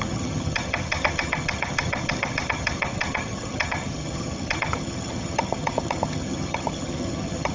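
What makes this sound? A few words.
push buttons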